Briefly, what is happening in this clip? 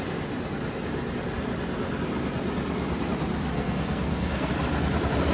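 A lash-up of four diesel-electric locomotives hauling a container train, approaching and growing steadily louder.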